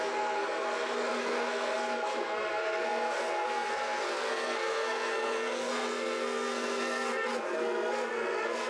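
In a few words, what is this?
steam whistle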